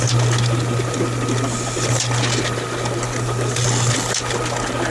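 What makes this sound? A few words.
drill press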